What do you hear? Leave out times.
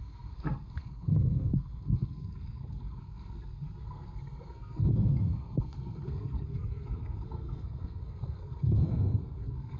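Underwater sound in a swimming pool: a steady low rumble of water.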